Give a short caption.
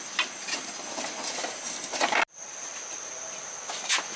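Insects trilling steadily on one high tone, with scattered sharp knocks and taps over it.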